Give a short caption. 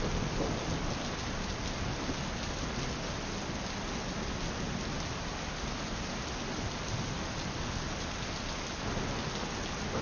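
Thunderstorm: steady heavy rain throughout.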